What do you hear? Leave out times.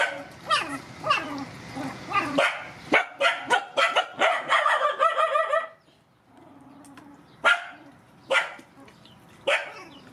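Young puppies yelping and whining.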